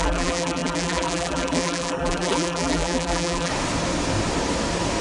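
Steady interior hum and hiss aboard a Kinkisharyo light rail car, with a brief low thump right at the start.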